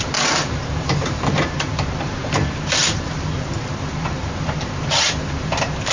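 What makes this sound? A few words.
tool handling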